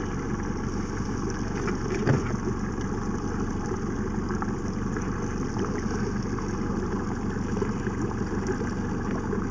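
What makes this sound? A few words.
boat engine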